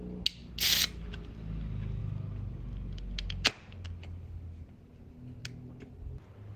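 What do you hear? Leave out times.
Aluminium drink can opened by its pull tab: a sharp click.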